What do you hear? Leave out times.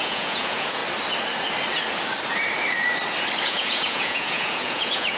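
A chorus of forest birds, many calling over one another in short chirps and whistles.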